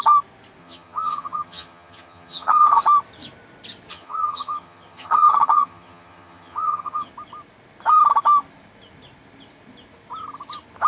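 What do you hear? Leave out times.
Zebra dove (perkutut) singing.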